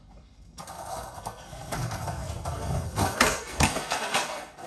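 Skateboard wheels rolling across a tiled floor, then a few sharp clacks as the board is popped into a nollie smith grind attempt on a flat rail and clatters away in a bail.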